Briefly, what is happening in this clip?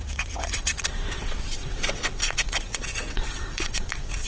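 Paper being handled at a craft table.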